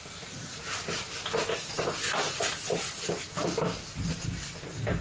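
Whiteboard eraser rubbing across a whiteboard in quick back-and-forth strokes, faint, about three strokes a second.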